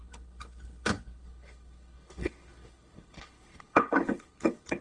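A plastic tray of cling-wrapped roll sandwiches being handled: a sharp knock about a second in as it comes off the refrigerator shelf, small clicks, then a burst of clattering and rustling near the end as it is set down on a table.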